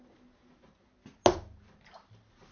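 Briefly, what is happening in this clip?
Wet clay squelching under a potter's hands as it is pressed and smoothed on a spinning pottery wheel, with scattered small wet clicks.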